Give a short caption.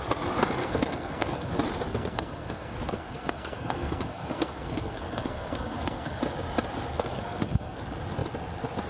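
Skateboard wheels rolling on concrete and the trucks grinding along a painted concrete curb, with sharp clacks from pops and landings.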